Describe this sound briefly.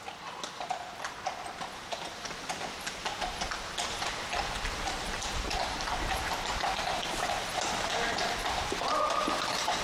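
Horses' hooves clip-clopping on a hard road surface, growing louder as they come nearer.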